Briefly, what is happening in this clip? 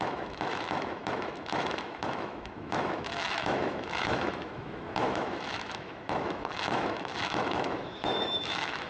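Fireworks going off.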